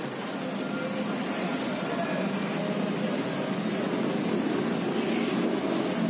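Street traffic of cars and motorbikes driving past, a steady engine and tyre roar that swells briefly near the end as a motorbike passes close by.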